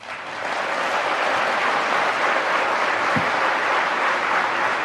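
Audience applauding. The clapping starts just after a brief gap, swells within the first second, then holds steady.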